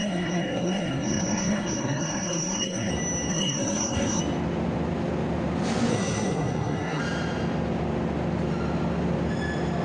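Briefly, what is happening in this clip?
Passenger coaches of the Ranggajati train rolling along the station platform with a steady low rumble.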